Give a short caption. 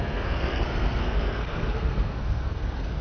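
Steady street background of road traffic, cars and motorbikes going by, with a constant low rumble and no single sound standing out.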